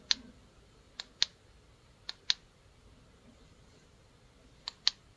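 Four quiet double clicks from the Nitecore Thumb flashlight's push switch as it is pressed and let go. Each is a softer click then a sharper one about a fifth of a second apart, switching the light between off and its brightness modes.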